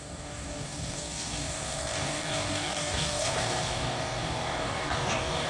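Electric boiler-feed water pump switched on and running steadily with a motor hum, pumping water from a bucket into a steam boiler.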